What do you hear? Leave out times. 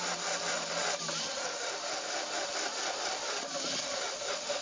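Electric angle grinder with an abrasive cut-off disc cutting through rusty steel bar: motor whine over a harsh grinding hiss, the pitch wavering as the disc bites.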